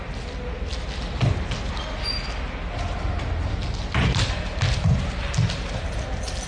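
Four or five dull thuds, scattered and irregular, the loudest about halfway through, over a steady low hum in a large, echoing hall.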